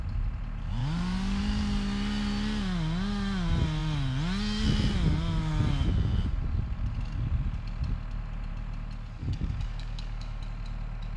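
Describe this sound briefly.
Chainsaw cutting through a dead ash trunk, its engine pitch rising and sagging as it loads up in the cut.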